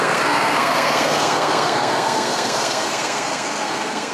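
A motor vehicle passing: engine and road noise swell to a peak about a second in, then fade away slowly, with a steady, fast engine pulse underneath.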